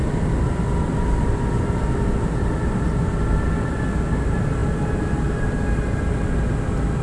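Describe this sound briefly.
MRT-3 light-rail train running, heard from inside the car: a steady rumble with faint whining tones that drift slowly lower in pitch.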